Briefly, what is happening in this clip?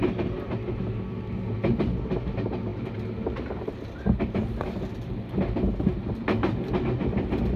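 Electric train heard from inside a passenger car as it pulls out of a station and gathers speed: a whine slowly rises in pitch over a steady low hum while the wheels click and clack over the rails.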